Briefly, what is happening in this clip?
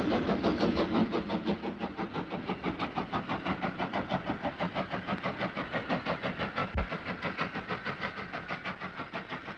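Train running along the rails, its wheels clattering over the rail joints in a fast, even rhythm that slowly fades away as it draws off into the distance.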